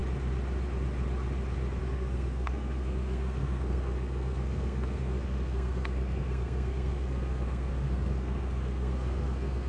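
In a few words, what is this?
truck engine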